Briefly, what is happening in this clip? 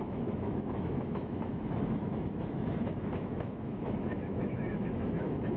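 CHEPE passenger train heard from on board, its wheels running on the rails with a steady, loud rumble while it crosses a steel bridge.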